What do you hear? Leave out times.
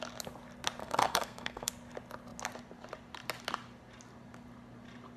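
Plastic snack wrapper crinkling in the hands around a croissant, with soft chewing. The rustles come and go.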